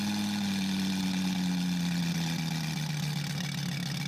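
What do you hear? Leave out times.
Moki R400 air-cooled five-cylinder radial engine of a large RC model aircraft running with a beefy sound, its propeller spinning.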